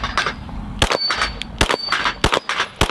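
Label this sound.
pistol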